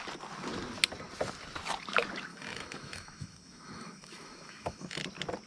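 Water splashing as a hooked smallmouth bass thrashes at the surface beside a kayak, with scattered small clicks and knocks.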